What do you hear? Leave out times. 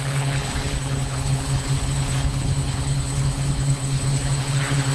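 A multirotor drone's motors and propellers give a steady, pitched whine.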